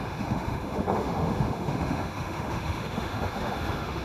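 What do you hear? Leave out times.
Ski-Doo Grand Touring snowmobile engine running steadily as the sled approaches, with wind buffeting the microphone.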